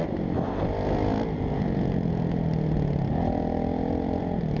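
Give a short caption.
Motocross bike engine recorded up close on the bike, revving up and dropping off over and over as the rider accelerates and shifts through the gears.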